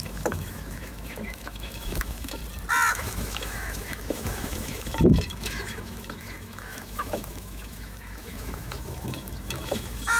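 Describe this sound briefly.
A flock of house crows feeding.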